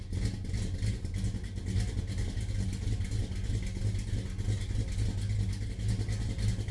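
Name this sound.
car engine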